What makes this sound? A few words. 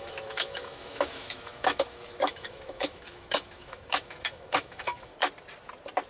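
wooden slats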